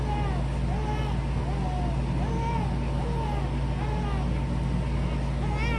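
A steady low mechanical hum, with short chirps that rise and fall in pitch repeating about twice a second over it.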